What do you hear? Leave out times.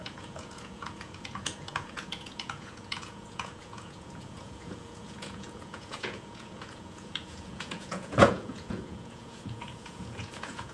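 Kittens eating from ceramic bowls on a wooden floor: many small, quick clicks and taps of licking, chewing and bowls being nudged, with a utensil clinking against the bowls as food is served.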